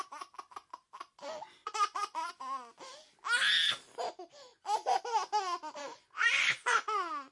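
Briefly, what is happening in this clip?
A baby laughing and babbling: long calls that rise and fall in pitch alternate with runs of quick, short laughs.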